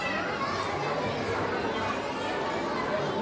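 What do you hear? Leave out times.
Many children's voices talking and calling over one another at once, a steady unintelligible chatter with no single voice standing out.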